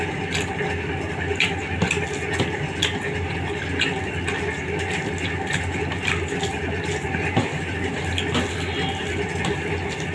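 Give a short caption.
Close-up eating sounds as khichuri is eaten by hand: wet chewing and many small mouth clicks and smacks, with fingers squishing and mixing the rice on a steel plate. A steady low hum runs underneath.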